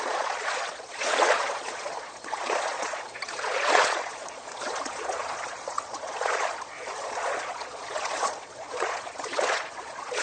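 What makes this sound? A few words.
river water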